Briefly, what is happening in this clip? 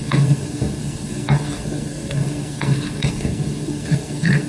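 A metal spoon stirring dry flour in a bowl, clicking against the bowl now and then.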